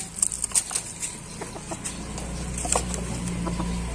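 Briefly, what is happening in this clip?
Silkie chickens clucking while foraging, with scattered short clicks and scratches of pecking in the litter.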